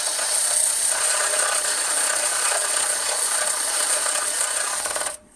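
Milwaukee cordless electric ratchet running steadily as it spins a spark plug in, then cutting off abruptly about five seconds in when the plug seats.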